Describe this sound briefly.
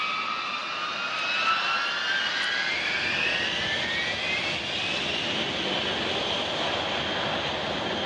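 B-52H Stratofortress bombers' eight TF33 turbofan jet engines at takeoff power during the takeoff roll.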